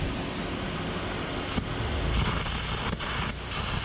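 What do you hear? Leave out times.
An engine runs with a steady hum.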